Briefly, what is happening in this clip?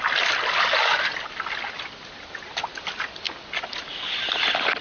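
Water lapping and sloshing against the hull of a small outrigger boat in irregular surges, with a few sharp knocks.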